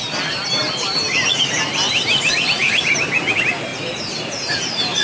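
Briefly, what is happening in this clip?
Many caged songbirds singing at once, overlapping chirps and whistles.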